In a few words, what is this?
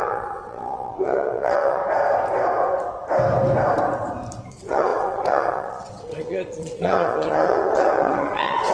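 dog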